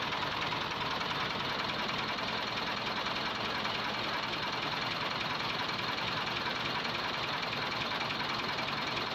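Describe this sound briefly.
Small tractor engine idling steadily, with a fast, even knocking beat.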